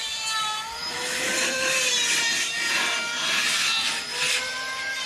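A handheld power tool whines steadily, its pitch sagging a little now and then. Over it come several rasping bursts, about a second apart, as it cuts or sands wood.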